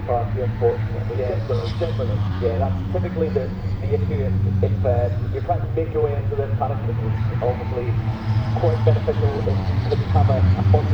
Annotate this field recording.
moto three free practice one ... maggotts ... dpa 4060s to MixPre3 ...